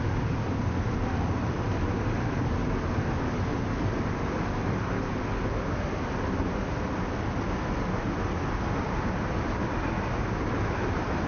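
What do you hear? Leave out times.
Steady city traffic noise: a continuous rumble of road vehicles with no distinct events.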